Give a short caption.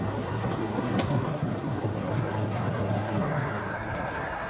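Truck driving past: a steady rush of engine and tyre noise.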